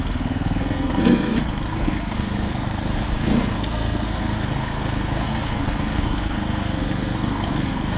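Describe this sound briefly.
Dirt bike engine running under way on a rough trail, its revs rising and falling, with a few short knocks over the ground.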